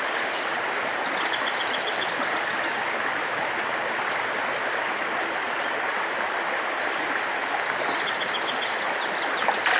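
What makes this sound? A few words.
stream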